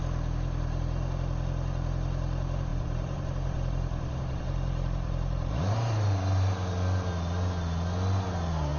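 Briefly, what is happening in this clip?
Honda CBR650R's inline-four engine idling steadily.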